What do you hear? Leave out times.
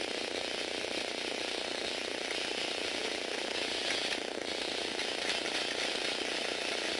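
Small electric gear motor whirring, with the plastic Lego Technic tread links of a tracked vehicle clattering as it drives.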